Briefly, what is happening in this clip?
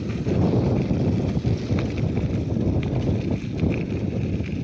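Bicycle tyres rolling and crunching over a gravel dirt road, with the rattle of the bike carrying the microphone.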